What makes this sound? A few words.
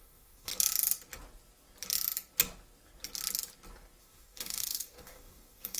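ratchet wrench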